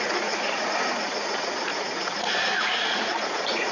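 Roadside jungle ambience: a steady, evenly pulsing insect chirr with short bird chirps over a background hiss, and one sharp click about two seconds in.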